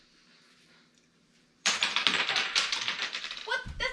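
A sudden clatter of small wooden game pieces on a tabletop: a dense run of rapid clicks lasting about two seconds, starting a little before halfway through.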